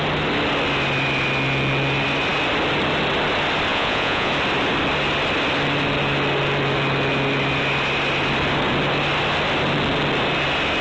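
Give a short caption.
Electric motor and propeller of a HobbyZone Super Cub RC plane in flight, heard from a camera on the airframe: a loud steady whine over rushing air, its pitch stepping up and down a few times.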